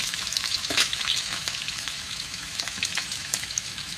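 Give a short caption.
Dried anchovies (ikan bilis) frying in hot oil in a wok.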